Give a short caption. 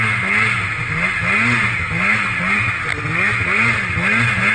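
Snowmobile engine heard close up from the hood.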